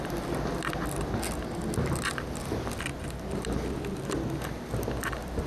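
Footsteps on a wooden parquet floor: a row of separate, sharp steps about every half second to a second as someone walks through the rooms.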